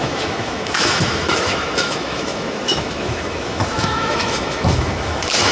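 Badminton rally: sharp cracks of rackets striking the shuttlecock, the loudest about a second in with two quicker ones after it, and another cluster near the end, over a low hiss from the arena.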